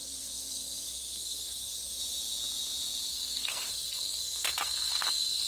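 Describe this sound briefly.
A steady, high buzzing insect chorus in the woods that slowly swells and fades, with a few scattered sharp clicks.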